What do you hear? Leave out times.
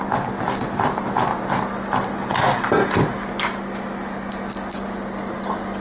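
Hand screwdriver driving small M4 screws into a 3D-printed plastic part: irregular small clicks and ticks of the screwdriver in the screws and plastic.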